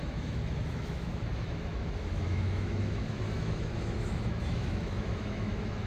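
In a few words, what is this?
engine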